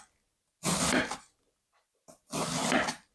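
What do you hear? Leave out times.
Chef's knife slicing a pointed cabbage into thin strips on a wooden cutting board: five slow, evenly spaced strokes, each a short cut through the leaves ending with the blade tapping the board.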